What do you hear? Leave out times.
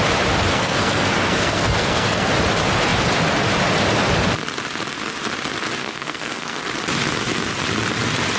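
Heavy downpour: rain falling hard and steadily.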